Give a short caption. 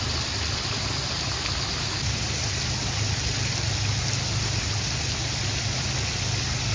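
Fountain water splashing steadily: thin jets arcing into a pool and water spilling over rock mounds.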